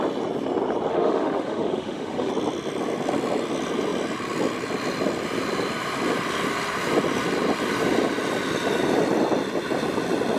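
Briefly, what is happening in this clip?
Kubota M6040SU tractor's diesel engine running steadily under load while its rear rotary tiller churns through wet paddy mud and water, with irregular splashing surges.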